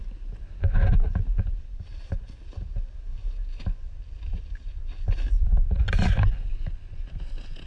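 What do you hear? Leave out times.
Snowboard sliding and scraping over snow, with wind rumbling on the camera microphone and many sharp knocks scattered through the run.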